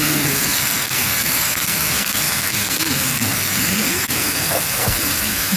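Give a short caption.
Chopped vegetables frying in a cast-iron skillet over a charcoal grill, with a steady sizzle. Occasional light clicks come as chopsticks stir the food against the pan.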